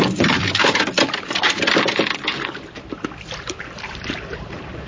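Water splashing and sloshing at the side of a boat as a large fish is let back into the water, busiest in the first two to three seconds, then dying down to a few small splashes.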